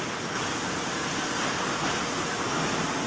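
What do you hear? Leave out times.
Engine lathe boring a large steel workpiece: a steady machining noise with a faint hum and a few faint clicks as the boring bar cuts and peels off a long chip.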